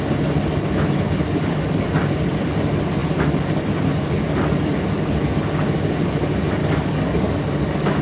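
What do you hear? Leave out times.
Indesit IDC8T3 condenser tumble dryer running steadily.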